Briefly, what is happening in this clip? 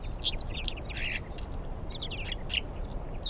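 Small songbirds chirping.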